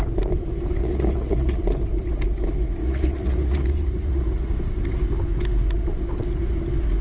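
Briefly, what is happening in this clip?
Steady loud rumble of a camera riding along a trail, made of tyre noise and wind buffeting the microphone, with a steady hum running through it. Frequent small knocks come as it rolls over cracks and bumps in the concrete and gravel.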